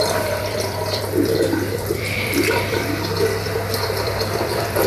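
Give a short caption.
Tap water running into a bathroom sink, with irregular small splashes as a cat's fur is wetted and rubbed by hand under the stream.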